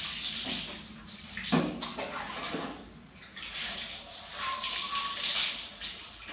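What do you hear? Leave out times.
Water scooped from a plastic bucket with a plastic dipper and poured over a baby monkey being bathed, splashing and running onto a tiled floor in repeated pours, with a few sharp knocks of the dipper against the bucket.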